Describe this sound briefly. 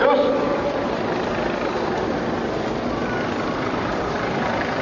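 A loud two-note signal over a steady murmur of crowd chatter, a shipyard signal in the ship-launch sequence.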